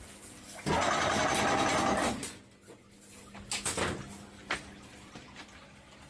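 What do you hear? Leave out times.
Chain link fencing machine running in repeated cycles.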